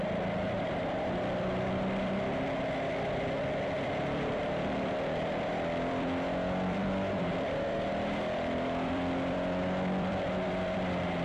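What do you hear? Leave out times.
Race car's engine running hard, heard from inside the cabin. Its pitch climbs and falls repeatedly.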